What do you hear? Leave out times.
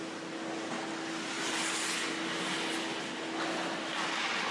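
Ice hockey rink ambience.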